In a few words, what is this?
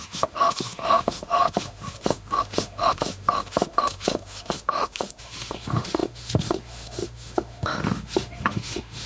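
chopping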